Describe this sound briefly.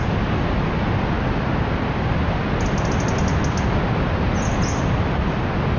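Steady rush of sea surf.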